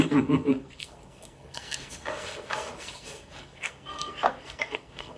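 Eating sounds: chewing and mouth smacks, with scattered light clicks of chopsticks against bowls and dishes and one short ring of a dish about three and a half seconds in. A voice speaks briefly at the start.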